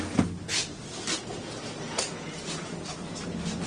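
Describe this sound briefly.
Inside an elevator car.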